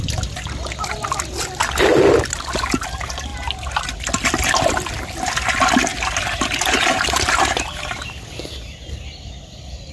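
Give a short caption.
Catfish wriggling and thrashing in shallow muddy water, sloshing and splashing, with water trickling through a fish trap.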